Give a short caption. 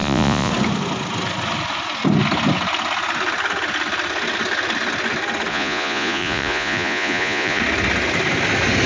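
Sonalika tractor's diesel engine running steadily.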